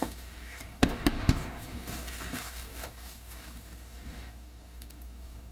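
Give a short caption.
Light clicks and knocks from handling a plastic soap mold and utensils, over a steady low hum.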